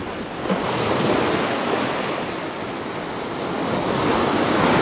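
Ocean surf breaking and washing up a sandy beach, swelling twice: about half a second in and again toward the end.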